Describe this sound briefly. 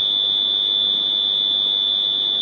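Points-test buzzer on a distributor timing fixture sounding one steady, high-pitched tone. It is the signal used to read where the Lucas four-lobe distributor's points work on the fixture's degree scale.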